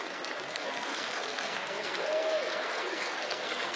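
A large audience applauding, a dense steady clapping that runs without a break.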